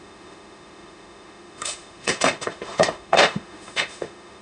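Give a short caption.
Scattered clicks and knocks of a tape measure, a marker and a long rule being handled and set down on a sheet of glass.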